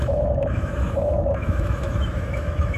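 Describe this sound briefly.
Electric motors of a Huina RC excavator whining as the boom, arm and bucket move.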